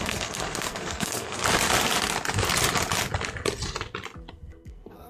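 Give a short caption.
Two chip packets made of metallised plastic film crinkling and rustling as they are handled, with many sharp crackles.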